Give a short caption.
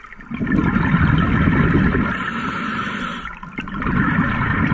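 Scuba diver breathing through a regulator.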